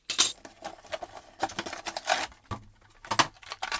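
Clear plastic blister tray and cardboard box crackling and rustling in irregular bursts of crinkle as the action figure's tray is pulled out of the box.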